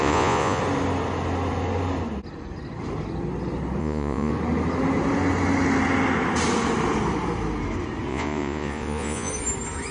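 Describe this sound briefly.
McNeilus automated side-loader garbage truck working its arm: the engine revs up and falls back several times to drive the hydraulics as carts are lifted and dumped.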